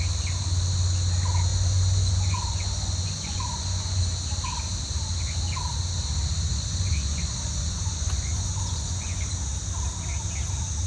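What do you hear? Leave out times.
Continuous high-pitched insect chorus of forest crickets or cicadas, in two steady high bands.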